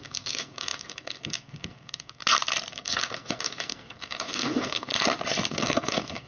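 Foil wrapper of a football trading card pack crinkling and tearing as it is pulled open by hand, in a run of sharp crackles. The loudest tearing comes about two and a half seconds in and again around five to six seconds in.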